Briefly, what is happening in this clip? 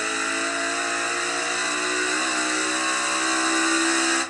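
Turbocharged race car engine running under a loud hiss, its pitch slowly rising.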